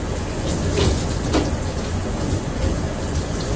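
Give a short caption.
Water running steadily from a bathtub tap and splashing as hair dye is rinsed out of hair.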